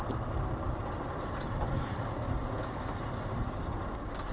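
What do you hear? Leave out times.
Scania R580 truck's V8 diesel engine running through a slow manoeuvre.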